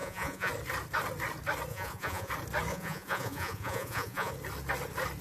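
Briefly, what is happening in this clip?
Jersey cow being milked by hand.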